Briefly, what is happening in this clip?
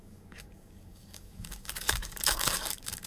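Foil wrapper of a Panini Optic baseball hobby pack being crinkled and torn open by gloved hands.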